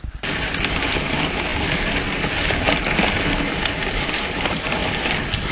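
Wind buffeting an action camera's microphone together with the rumble and rattle of a mountain bike riding over bumpy grass, with scattered knocks from the bike. The noise starts abruptly about half a second in and then runs on steadily.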